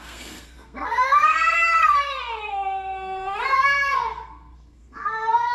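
Cats in a territorial standoff, yowling: a short hiss at the start, then one long wavering yowl that rises and falls for about three seconds, and another beginning near the end.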